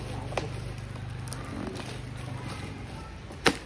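Electric fan motor humming steadily, the hum fading out more than halfway through, with a few light clicks and one sharp, loud click near the end.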